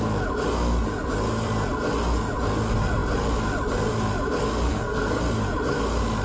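APQS Millennium longarm quilting machine stitching, its motor and needle running steadily with a pitch that rises and falls about twice a second.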